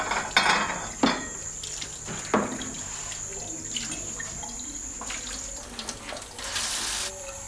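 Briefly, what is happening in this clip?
Washing up at a kitchen sink: water running from the tap, with dishes clattering in short bursts.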